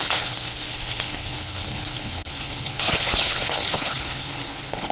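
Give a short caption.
Chopped onions sizzling in hot oil in a steel kadai, a steady crackling hiss that slowly fades.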